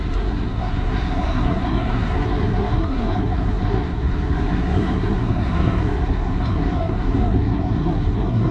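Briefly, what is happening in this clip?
Racing bicycle ridden at speed: steady wind rush on the microphone with road noise, and a thin steady whine running underneath without a break.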